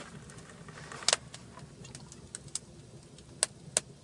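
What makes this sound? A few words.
pouring water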